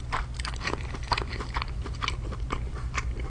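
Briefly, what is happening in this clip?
Close-miked chewing of king crab leg meat coated in creamy Alfredo sauce: wet, sticky mouth clicks and smacks in an irregular stream, over a steady low hum.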